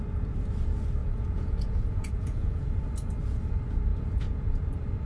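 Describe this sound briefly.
Airbus A380 cabin noise while taxiing: a steady low rumble with a faint constant hum, and a few faint clicks.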